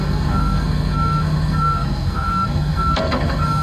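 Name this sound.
reversing alarm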